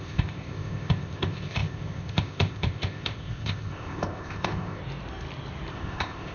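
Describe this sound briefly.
Vada batter being mixed and beaten by hand in a stainless steel bowl, aerating it until fluffy: irregular wet slaps and clicks against the bowl, over a steady low hum.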